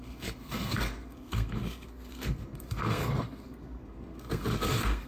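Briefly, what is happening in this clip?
Food-prep noises: a knife cutting and scraping through vegetables, such as a red bell pepper, on a plastic cutting board, in irregular strokes.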